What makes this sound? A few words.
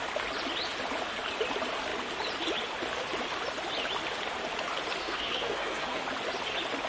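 stream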